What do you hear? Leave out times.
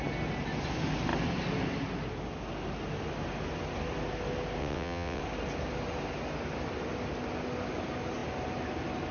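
Street traffic noise from passing cars and buses, steady throughout.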